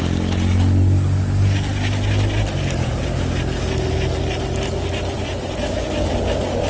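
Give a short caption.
Baitcasting reel being cranked to reel in a hooked fish.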